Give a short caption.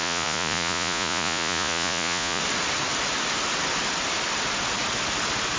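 Floodwater flowing fast, a loud, steady rush of water.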